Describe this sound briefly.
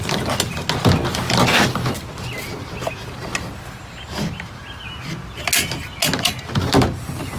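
Scattered clicks, knocks and light rustling of stiff vinyl being handled while caulk is squeezed from a tube into the channel of a vinyl siding outside-corner piece, with a few sharper taps.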